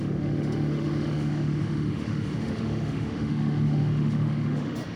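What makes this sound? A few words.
vehicle engine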